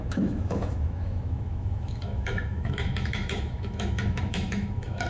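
Light, irregular clicks and taps of small plastic paint cups and paintbrushes being handled on a tabletop, with a quicker run of taps in the second half.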